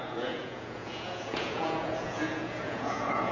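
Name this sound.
voices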